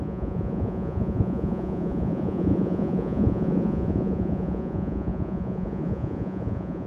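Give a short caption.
City street ambience.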